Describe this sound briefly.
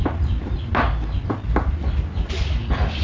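Kitchen knife chopping red hotdogs into slices on a plastic cutting board.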